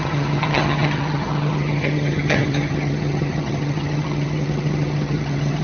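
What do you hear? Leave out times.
A heavy diesel engine running steadily at a low even hum.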